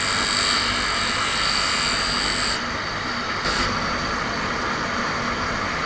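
Electric polishing motor spinning a soft cloth mop while a chrome-plated golf iron head is pressed against it with fine compound to polish off chrome burn: a steady hiss under a high whine, which weakens about two and a half seconds in.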